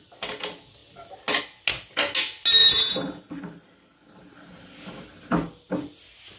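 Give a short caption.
Hand tools clicking and knocking against a compressor wheel's axle bolt as it is tightened with a wrench and ratchet.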